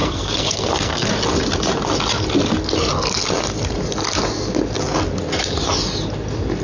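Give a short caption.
Close-miked biting and chewing of fried chicken tenders dipped in sauce: crunching breading and many small wet mouth clicks, going on with little pause.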